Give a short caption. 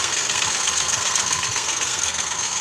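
An engine running steadily at idle, a low even throb under a constant hiss.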